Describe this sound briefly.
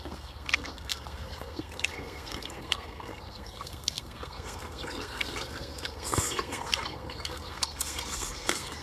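People eating braised kimchi stew with rice: close-up chewing and smacking, with many short clicks scattered throughout and an occasional low thump.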